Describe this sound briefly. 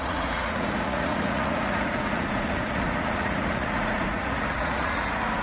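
DT-75 crawler tractor's diesel engine running under load as the tractor bulldozes manure with its blade.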